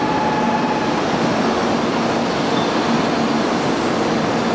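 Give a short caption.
Kyushu Shinkansen 800 series electric train pulling into a station platform, its running noise a steady, dense rumble and rush that grows brighter as it comes close and the cars roll slowly past.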